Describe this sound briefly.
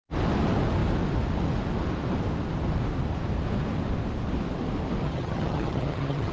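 Water rushing over a low weir and rocks below a dam spillway: a loud, steady rush.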